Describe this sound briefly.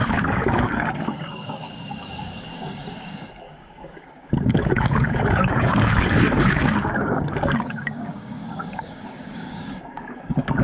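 Scuba diver breathing through a regulator underwater.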